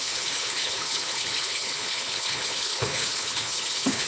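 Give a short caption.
Mixed vegetables sizzling steadily in a hot frying pan.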